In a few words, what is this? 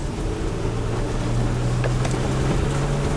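car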